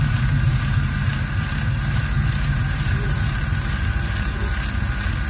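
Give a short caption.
The small electric motor and gearbox of a handmade miniature model tractor run with a steady whirr.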